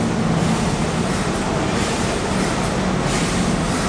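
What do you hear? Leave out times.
B&W 2000 eight-cylinder double-acting two-stroke opposed-piston diesel engine running steadily: a loud, even machine noise with a low drone underneath.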